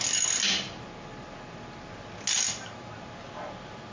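Quarter-inch socket ratchet clicking in two short runs, one at the start and one about two and a half seconds in, as the exhaust header bolt is snugged down against its copper crush gasket.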